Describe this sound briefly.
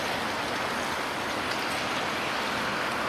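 Steady rushing outdoor background noise.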